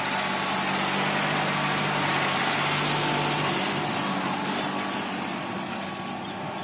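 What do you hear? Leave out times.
New Holland 6010 tractor's diesel engine running under load while pulling a chisel plough through extremely hard, dry soil.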